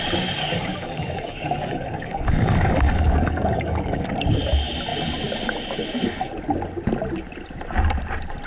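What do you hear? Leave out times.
Underwater sound of a scuba diver breathing through a regulator, heard through the camera's housing: a muffled bubbling rumble from exhaled bubbles.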